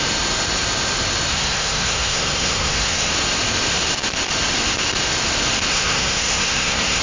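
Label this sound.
static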